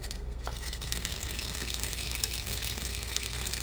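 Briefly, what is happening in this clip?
White sesame seeds being ground with a wooden pestle in a ceramic suribachi: a steady gritty rasping of seeds crushed against the grooved bowl, with two short breaks.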